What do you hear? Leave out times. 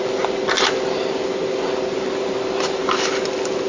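Small plastic spoons scraping and tapping in a plastic candy-kit tray as wet, grainy candy is scooped.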